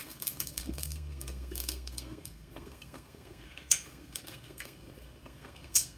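Cellophane candy wrapper crinkling faintly as a peanut butter log is unwrapped, then quiet chewing with a couple of sharp clicks about three and a half and five and a half seconds in.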